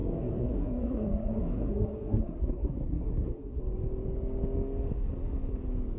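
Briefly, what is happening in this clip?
Acura NSX's mid-mounted V6 engine heard from inside the cabin at speed on a race track, revving up in several climbs in pitch and falling back between them.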